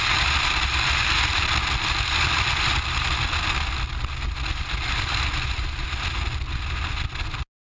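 Mitsubishi Lancer Evo IX rally car's turbocharged 2.0-litre four-cylinder running as the car drives along, heard with wind rush on a camera mounted outside on the car's side. The sound cuts off abruptly near the end.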